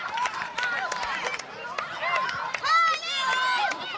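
Many boys' voices shouting and cheering over one another in celebration. There is one loud, high-pitched yell about three seconds in.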